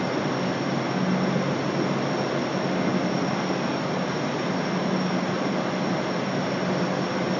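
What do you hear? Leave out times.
Offshore industrial machinery running steadily: a loud, constant drone with a low hum and a thin high whine.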